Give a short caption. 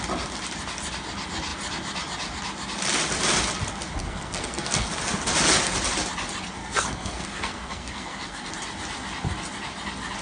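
Small dog panting quietly, in a few short breathy bursts.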